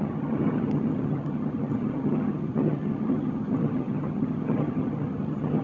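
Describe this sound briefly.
Steady running noise of a passenger train coach at speed, heard from inside the carriage, with a low hum that keeps breaking off and coming back.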